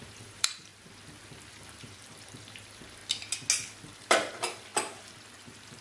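Chicken roast simmering in oil and ghee in a pan: a faint steady frying sound over a low hum, broken by a few sharp clicks and pops, most of them bunched between about three and four and a half seconds in.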